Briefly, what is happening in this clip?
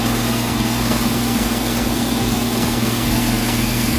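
New Holland combine harvester running steadily under load while harvesting rice.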